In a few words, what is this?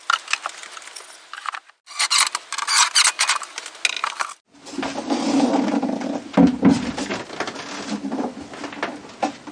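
cordless drill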